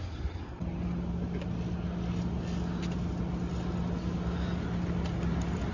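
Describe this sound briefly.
Razor MX500 electric dirt bike fitted with an 1800 W Vevor motor on a 48 V lithium battery, approaching at speed.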